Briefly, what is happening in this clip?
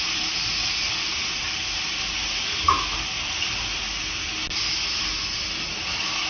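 Steady sizzling hiss of meat, onions, carrot and potato frying in a hot wok.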